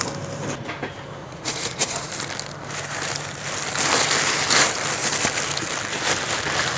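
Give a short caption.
Bubble wrap and a thin plastic bag crinkling and rustling as they are handled, with a few sharp crackles and louder bouts of rustling.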